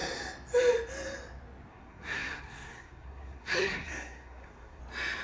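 A young woman crying, drawing five short, gasping sobbing breaths about a second and a half apart.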